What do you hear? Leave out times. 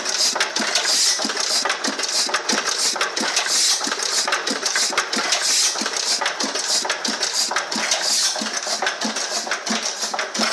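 Benz single-cylinder horizontal stationary engine running steadily, with a rapid, even knocking from its exposed crank.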